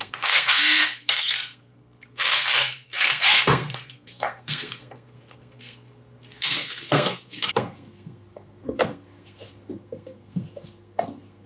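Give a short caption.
Metal tool parts being handled and worked by hand.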